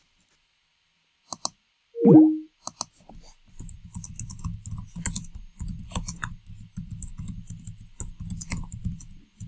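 Typing on a computer keyboard: a quick, dense run of keystrokes lasting about six seconds. It is preceded by a single click and a brief falling tone about two seconds in.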